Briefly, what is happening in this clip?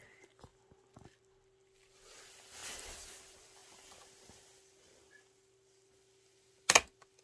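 A plastic fish cup is handled on a glass tabletop.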